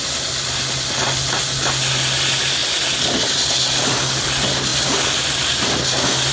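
Steady hiss of steam and water spraying from the open cylinder drain cocks of a 1/8-scale coal-fired Shay steam locomotive, clearing condensed water out of the cylinders as steam is first let into them.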